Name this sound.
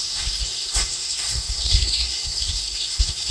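footsteps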